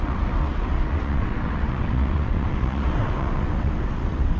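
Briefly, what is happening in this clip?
Steady city street traffic.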